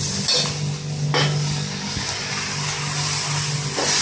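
Chopped vegetables sautéing in oil in a stainless-steel kadai, stirred with a metal spoon: a steady sizzle, with two sharp clicks of the spoon against the pan within the first second and a half.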